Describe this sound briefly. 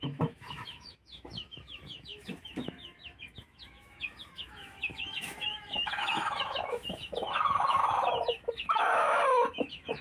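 Chickens clucking and calling.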